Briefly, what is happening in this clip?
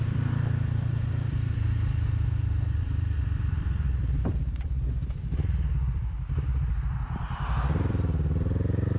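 Sport motorcycle engine pulling away.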